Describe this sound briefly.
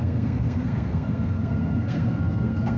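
Tram running along its line, heard from inside the car: a steady low rumble of wheels on rails. Above it are a thin steady whine and fainter whines that slowly rise and fall in pitch.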